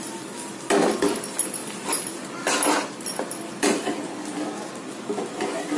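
Slotted metal spatula knocking and scraping against a frying pan about a dozen times at irregular moments while stirring melting butter, one knock, a second or two in, much louder than the rest.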